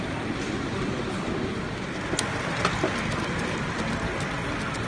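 Model train running on an exhibition layout, heard as a steady hum and rumble over hall ambience, with two sharp clicks about half a second apart around two and a half seconds in.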